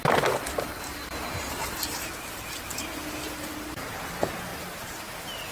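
Stones knocking against stone as stones are set onto a stone wall: a sharp cluster of knocks about half a second in, then a few lighter single knocks. A bird gives two short falling calls near the end.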